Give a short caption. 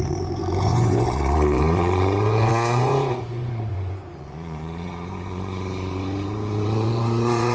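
Modified Audi A4 saloon accelerating hard away through several gears, its engine revving up and dropping in pitch at each upshift, with a sharp crack at some of the shifts.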